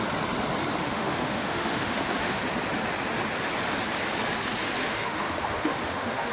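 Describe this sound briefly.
Small forest creek running over mossy rocks and little cascades: a steady rush of water.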